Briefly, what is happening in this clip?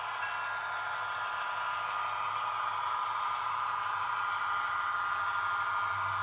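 Model diesel locomotive running along the layout track: a steady mechanical hum and whir.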